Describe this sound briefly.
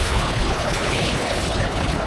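Ocean surf washing and sloshing, with wind buffeting the microphone.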